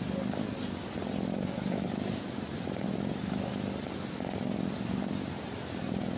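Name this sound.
cat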